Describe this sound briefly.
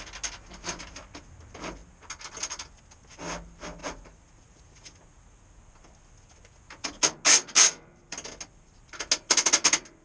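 Irregular short bursts of scraping, clicking and rattling from tools and parts being handled in a workshop.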